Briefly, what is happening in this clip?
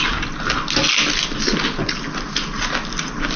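Whole spice grains being crushed by hand: a gritty scraping with many irregular sharp clicks.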